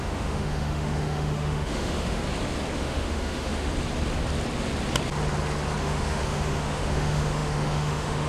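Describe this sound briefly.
Leopard 45 catamaran's diesel engines running steadily under way, a low even hum, with wind noise on the microphone and water rushing past the hull.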